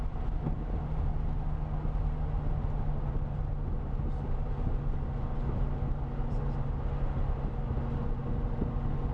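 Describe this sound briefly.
2005 Pontiac GTO's LS2 V8 running hard at track speed, heard from inside the car over heavy road and wind noise.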